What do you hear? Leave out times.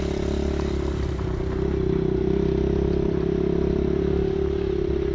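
Yamaha TTR-90 dirt bike's small four-stroke single-cylinder engine running as the bike is ridden. After a few knocks.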